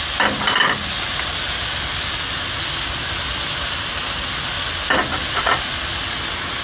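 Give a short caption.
Chicken pieces and diced peppers sizzling steadily in a hot frying pan, with a few sharp clicks of metal tongs against the pan.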